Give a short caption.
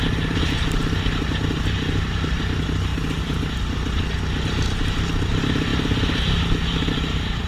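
Off-road trail motorcycle engine running while riding.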